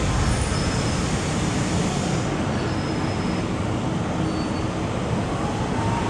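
MTR M-Train electric multiple unit rolling along the platform and slowing, heard through the platform screen doors as a steady rumble of wheels and running gear that eases off. A faint whine rising in pitch comes in near the end.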